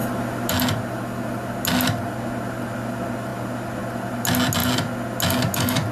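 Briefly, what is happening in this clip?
Stepper motor of a RepRap Prusa i2 3D printer's X axis driving the carriage by belt along its rods in short jog moves: about six brief buzzing runs, a few of them close together in pairs, over a steady low hum.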